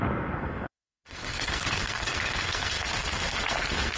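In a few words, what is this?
jet and explosion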